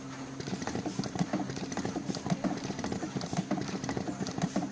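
Automatic wire seal-threading machine running: a steady hum with many quick, irregular clicks and clacks from its mechanism as seals are fed onto the wire ends.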